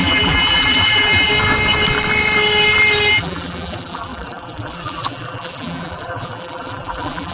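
Vehicle horn sounding one long, steady blast for about three and a half seconds, then cutting off suddenly, leaving only a steady rushing noise.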